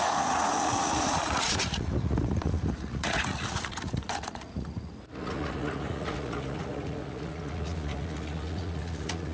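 Skateboard wheels rolling on rough concrete, with a sharp clack from the board about three seconds in and a lighter one about a second later. After that comes a steady low rumble.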